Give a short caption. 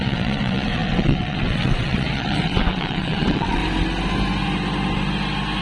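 Tractor engine running under load while its wheels churn through deep paddy-field mud, the engine note rising and falling as it is revved.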